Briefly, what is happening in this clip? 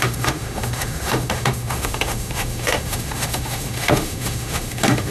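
Irregular sharp clicks and light taps from handling the removed screws and the plastic bottom cover of a laptop during disassembly.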